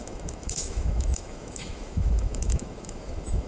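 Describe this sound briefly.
Campfire crackling: scattered sharp pops and snaps of burning wood.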